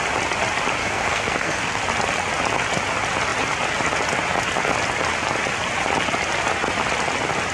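Steady rain falling on the broad leaves of the tree canopy, an even, unbroken hiss of drops.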